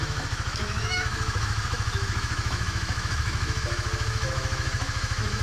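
Honda RS150's single-cylinder four-stroke engine idling with a steady, even beat.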